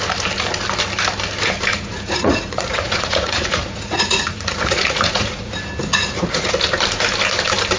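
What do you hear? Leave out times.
Metal balloon whisk beating eggs into creamed butter and sugar in a glass mixing bowl: fast, continuous clicking and scraping of the wires against the glass.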